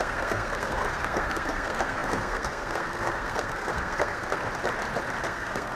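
Audience applauding. It rises quickly out of silence at the start, then holds steady.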